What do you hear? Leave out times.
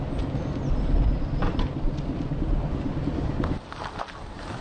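Diesel-hauled passenger train rolling past, the locomotive's engine and the coaches' wheels on the rails making a steady rumble.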